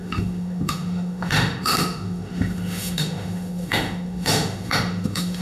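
Steel spoon stirring a salad with curd in a small glass bowl, clinking against the glass in a series of sharp, irregular taps.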